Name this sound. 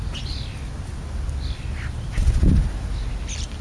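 songbirds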